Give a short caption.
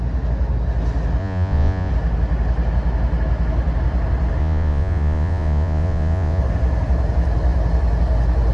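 CSX GE Evolution-series (GEVO) diesel-electric locomotives running at slow speed as they pull a freight into the yard, a steady low engine rumble that grows louder as they approach.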